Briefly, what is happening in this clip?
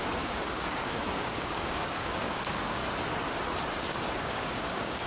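Steady recorded rain falling, an even hiss with many small scattered drop ticks, used as the audible cover track of a subliminal recording.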